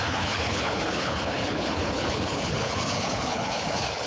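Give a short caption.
Jet engine noise of a Boeing 737 airliner on final approach to land.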